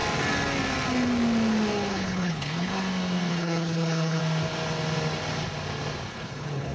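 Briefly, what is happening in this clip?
Suzuki GSX-R 750's inline-four engine, heard from on the bike at speed.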